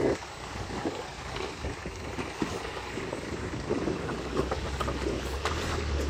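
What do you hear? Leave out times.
Toyota Hilux mk3 pickup's engine running low and slow as it crawls over rocks.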